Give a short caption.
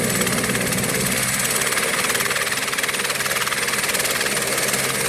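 Single-engine light helicopter running on the ground with its main rotor turning: steady turbine whine and rotor noise.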